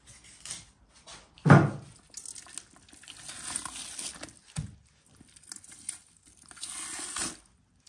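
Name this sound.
knife, pouring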